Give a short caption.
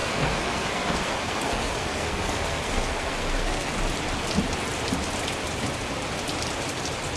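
Steady rain.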